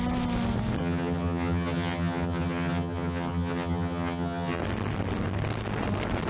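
Blade 350 QX3 quadcopter's brushless motors and propellers humming steadily as it lifts off and climbs, heard close up from the camera on board, with slight wavering in pitch as the motors adjust.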